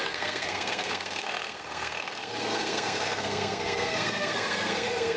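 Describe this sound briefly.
Cordless drill-driver running a self-drilling screw through a steel fence picket into the rail, a steady motor whine with grinding drilling noise.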